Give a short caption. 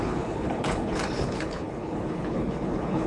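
Lisbon Carris tram running along the rails, heard from the driver's cab.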